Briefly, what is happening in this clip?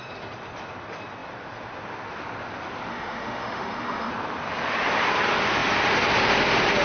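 Heritage tram running on rails.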